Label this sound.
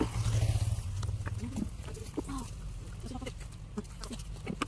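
handling noise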